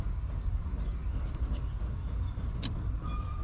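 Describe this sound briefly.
A knife cutting into the rind of a green papaya, heard as scattered small clicks and short scrapes, over a steady low rumble.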